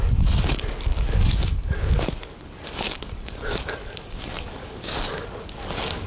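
Footsteps pushing through dry leaf litter, sticks and tussock grass, about one rustling, crackling step a second, with stems brushing past.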